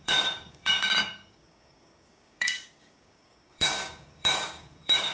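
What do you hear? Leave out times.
A hammer striking a hand-held tool set on steel on the anvil, each blow giving a sharp metallic ring. A few spaced blows come first.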